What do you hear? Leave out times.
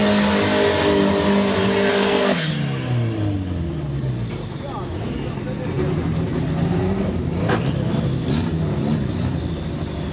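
Drag-racing car engines.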